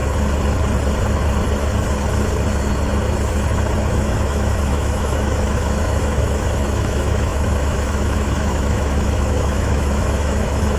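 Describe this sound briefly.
Helicopter sitting on the helipad with its engine and main rotor running steadily, a constant drone with a strong low hum, as it runs on the ground before lifting off.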